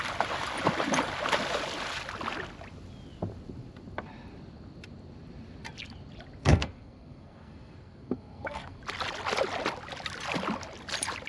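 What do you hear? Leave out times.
A hooked fish thrashing and splashing at the surface beside a kayak, in repeated bursts of splashing.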